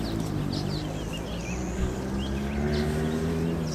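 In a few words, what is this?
ambience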